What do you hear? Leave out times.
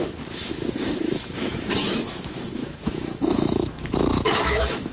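Domestic cat purring close to the microphone, a steady rough rumble.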